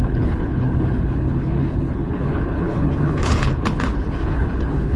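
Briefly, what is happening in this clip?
Two-axle vintage museum tram running on its rails.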